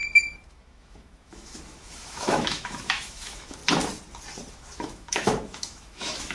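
Handheld metal-detector pinpointer beeping three short times at one high pitch as it is held over the target spot. Then scattered scraping and rustling of soil and grass as the ground is dug by hand.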